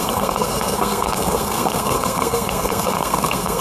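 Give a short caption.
Airhead floating aerator pump running, churning and splashing water with a steady fizz of many small bubble pops.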